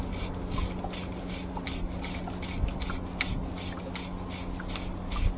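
Fly line being stripped in by hand on a retrieve, a rhythmic rasp about three times a second, each pull a short dry zip.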